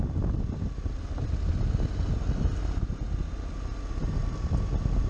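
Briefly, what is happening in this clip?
Wind buffeting a helmet-mounted microphone during a ride on a Honda X-ADV scooter over a dirt track, with the bike's running and tyres on gravel mixed into a steady low rumble.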